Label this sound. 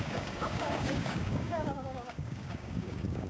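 splash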